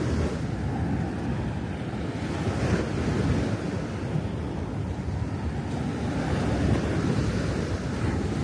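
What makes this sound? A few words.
ocean waves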